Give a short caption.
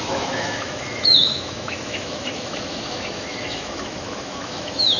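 Three short high bird chirps, each a quick dip and rise in pitch.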